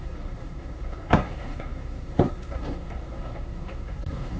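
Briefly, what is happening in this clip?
Plastic Nesco dehydrator trays knocking as a tray loaded with corn kernels is stacked onto the others.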